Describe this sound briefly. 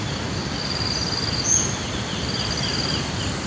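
Outdoor ambience.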